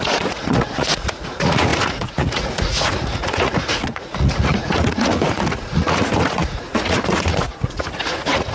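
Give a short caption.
Heavy hardwood log rounds being pushed and dropped off a pickup truck's bed: a busy run of irregular wooden thuds and knocks as they hit the ground, with scraping as they slide along the bed.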